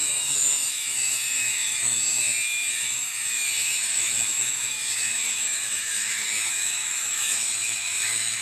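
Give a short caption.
Electric angle grinder grinding a used steel leaf spring, a steady high whine with harsh grinding as the disc bites the metal.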